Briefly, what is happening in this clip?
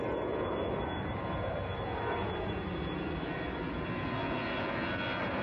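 Jet airliner flying overhead.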